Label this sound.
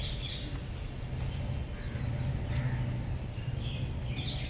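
bird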